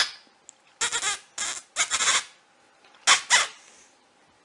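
Pug puppy giving short, shrill, squeaky yaps in three quick bunches: two, then three, then two.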